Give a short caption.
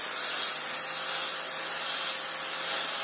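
Buildskill angle grinder with a sanding disc running steadily while sanding wood, a continuous high whine over a rasping hiss; the motor's pitch dips now and then as the disc is pressed into the wood.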